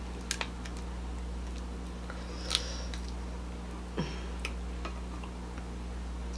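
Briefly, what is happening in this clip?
Cooked king crab leg shells being snapped by hand and cut with kitchen scissors: scattered sharp cracks and snips at an irregular pace, over a steady low hum.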